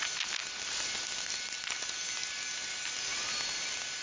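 A few light clicks and taps from hands working a propane hose fitting on a gas grill, over a steady faint hiss. The sharpest two clicks come close together about half a second in.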